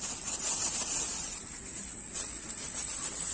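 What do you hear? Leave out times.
An insect's steady, high-pitched drone, with the crinkle of a plastic bag and the handling of fish pieces in a steel bowl as turmeric and salt are rubbed in.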